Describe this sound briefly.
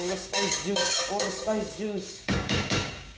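Metal utensil scraping and knocking against a stainless steel saucepan, repeated sharp taps, as seasoning is scraped out, over chicken wings sizzling in oil in a frying pan.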